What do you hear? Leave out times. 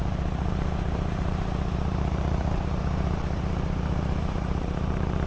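Harley-Davidson Road King's V-twin engine running steadily at cruising speed, with wind rushing past.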